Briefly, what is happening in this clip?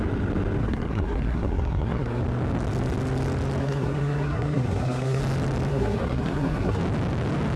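Formula Renault 2.0 racing car's four-cylinder engine heard onboard.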